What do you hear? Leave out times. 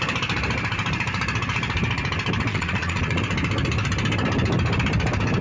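Outrigger fishing boat's engine running steadily under way, a loud, rapid chugging.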